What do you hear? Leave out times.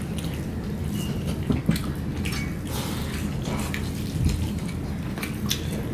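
People eating rice and curry by hand: scattered small wet clicks and squishes of fingers mixing rice on plates, with chewing.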